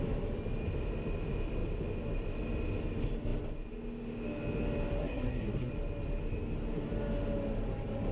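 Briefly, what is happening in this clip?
Caterpillar 963 track loader's diesel engine running under load, heard from inside the cab, with a whine that comes and goes as the operator works the bucket.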